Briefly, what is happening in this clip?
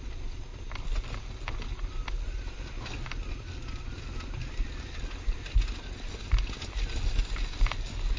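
Side-by-side off-road vehicle's engine running at low, steady speed as it rolls over a rocky trail, with knocks and thumps from the rough ground.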